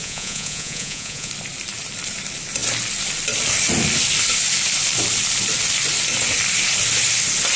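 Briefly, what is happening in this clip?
Sliced onions sizzling in hot oil in a metal wok, stirred with a metal spatula that scrapes and clicks against the pan.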